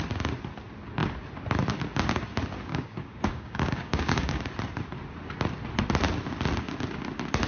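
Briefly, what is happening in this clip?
Aerial firework shells bursting in a dense, rapid barrage.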